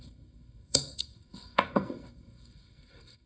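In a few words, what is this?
scissors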